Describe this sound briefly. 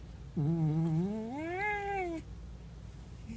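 Domestic tabby cat yowling: three long, drawn-out, wavering calls.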